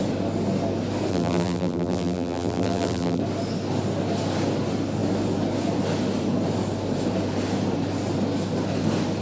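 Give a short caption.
Brussels sprout packing line running steadily: conveyor belts and bagging machinery with a constant low hum.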